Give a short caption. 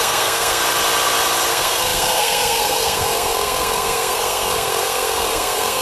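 Several cordless tire inflators (DeWalt 20V, Ryobi 18V and Milwaukee M12) running together while pumping up tires: a steady mechanical drone with several pump tones layered over one another.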